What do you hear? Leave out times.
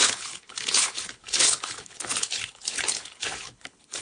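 Slime being squeezed, poked and stretched by hand, giving trains of crackling, crinkling pops.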